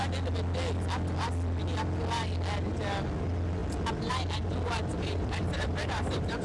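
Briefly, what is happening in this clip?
Motorboat engine running steadily at cruising speed, a loud, low, even drone under a woman's talking.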